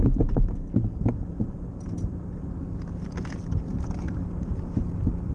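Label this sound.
crab trap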